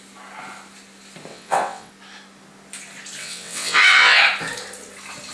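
Baby Shamrock Macaw squawking: a short harsh squawk, then a louder raspy squawk of about half a second around four seconds in.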